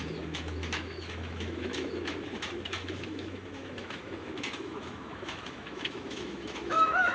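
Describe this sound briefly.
Farmyard birds: a steady low cooing throughout.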